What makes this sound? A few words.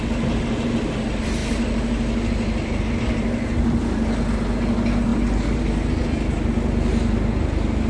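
bus engine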